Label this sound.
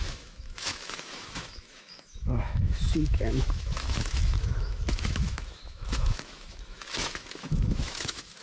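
footsteps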